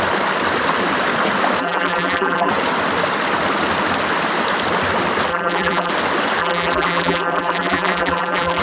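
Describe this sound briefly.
Mountain river flowing: a steady, even rush of water.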